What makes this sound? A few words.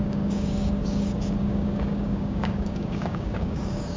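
spray paint can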